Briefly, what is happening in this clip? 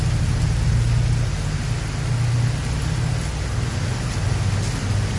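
Heavy rain driven by strong wind: a steady hiss of rain over a continuous low rumble.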